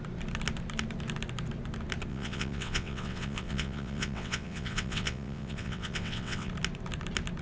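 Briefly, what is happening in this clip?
Continuous fast typing on a GMMK Pro mechanical keyboard with an aluminium plate and its plate and PCB foam removed, fitted with lubed Gateron Milky Top Black linear switches on 75 g springs and ABS keycaps. The keystrokes run together in a dense, unbroken stream with no pauses.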